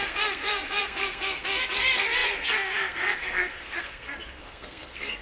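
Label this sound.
duck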